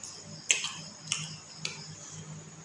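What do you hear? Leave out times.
Close-miked eating sounds.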